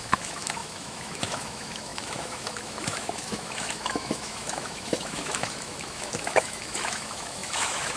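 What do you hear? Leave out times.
Small waves lapping at the lake's edge: irregular soft splashes and slaps of water over a steady hiss.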